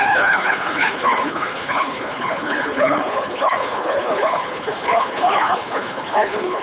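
A dog whining and yipping in a run of short, wavering high-pitched calls, over faint background talk.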